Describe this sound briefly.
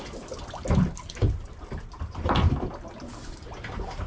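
Water slapping around a small boat's hull and wind on the microphone, with a series of irregular low knocks and thumps as a fish is hauled in over the side.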